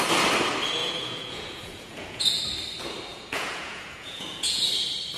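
Badminton rackets striking the shuttlecock in a doubles rally: four sharp hits, one to two seconds apart, each echoing in the hall.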